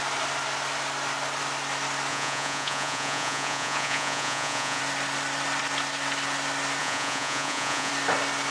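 Steady fizzing hiss of water in a koi viewing bowl, with a constant low pump hum underneath. A faint tap comes about eight seconds in.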